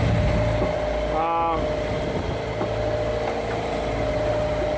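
Sailboat's inboard engine running steadily under a rushing of wind and water along the hull, with a brief voice about one and a half seconds in.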